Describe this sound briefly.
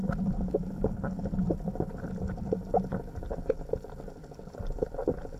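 Muffled underwater sound picked up by a camera below the surface.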